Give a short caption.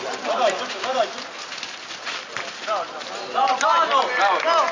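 Men shouting across an open football pitch.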